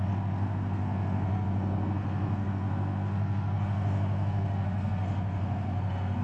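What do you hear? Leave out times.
Case 4-390 four-cylinder diesel engine of a 1994 Case 580 Super K backhoe running steadily.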